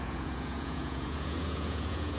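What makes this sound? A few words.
crane engine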